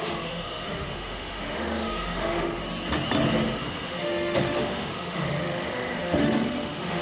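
Hydraulic metal-chip briquetting press working through a pressing cycle: a steady mechanical drone with shifting held tones, broken by a sharp metallic clank every second or two.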